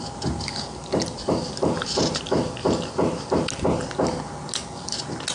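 Close-miked chewing of soft, creamy durian flesh: steady wet chewing about three strokes a second, with a few sharp lip smacks in the second half as she licks her fingers.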